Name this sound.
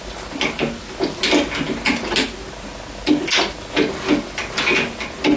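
lathe gears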